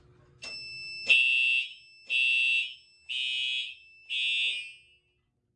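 A click, then four short fire alarm horn blasts about a second apart from Simplex TrueAlert horns. This is the Fire-Lite panel's audible walk test responding to the manual evacuation key switch on zone 4.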